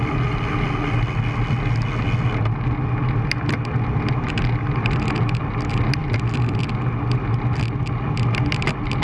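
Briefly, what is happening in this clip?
Steady loud rush of wind and road noise on a bicycle-mounted action camera moving fast on asphalt, with frequent sharp rattling clicks.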